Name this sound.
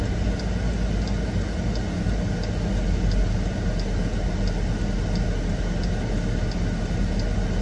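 vehicle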